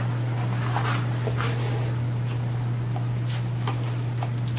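Handling noise of a latex half mask and its velvety hood being pulled on and fastened at the neck: a sharp click just after the start, then scattered faint ticks and rustles, more of them near the end. A steady low hum lies under it all.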